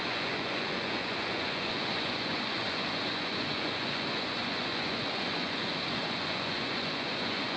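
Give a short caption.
Whitewater rapids rushing: a steady, unbroken noise of churning river water.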